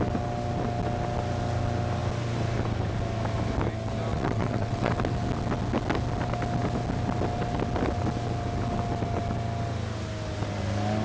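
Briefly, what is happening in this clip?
Motorboat engine running steadily at speed while towing a tube, with wind on the microphone and scattered splashes of water.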